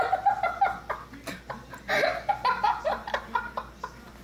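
Laughter in several bursts, dying away near the end.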